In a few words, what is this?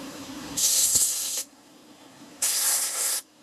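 spray can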